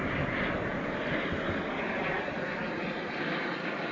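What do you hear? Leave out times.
BAE Hawk T1 jet trainers of the Red Arrows flying over.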